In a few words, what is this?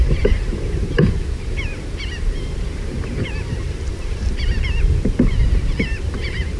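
bird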